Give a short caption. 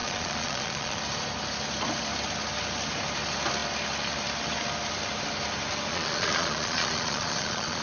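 John Deere 350G excavator's diesel engine running steadily, with a few light knocks.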